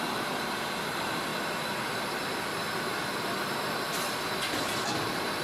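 Automatic servo-driven CNC screen printing machine for glass bottles running: a steady mechanical hiss and hum with a faint high whine, and a few sharp clicks, most of them around four and a half seconds in.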